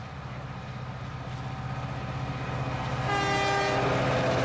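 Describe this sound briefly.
Diesel locomotive's engine running and growing louder as the train approaches.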